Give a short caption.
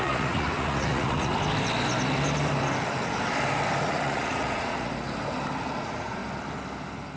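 A huge flock of birds taking off at once.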